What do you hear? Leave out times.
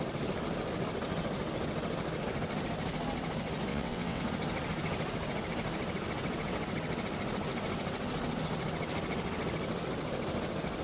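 Helicopter in flight: steady, unbroken engine and rotor noise.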